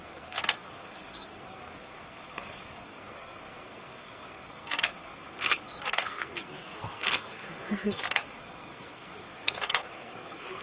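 Camera shutters clicking: single sharp clicks at irregular intervals, one about half a second in and then a cluster of five or six over the middle of the stretch.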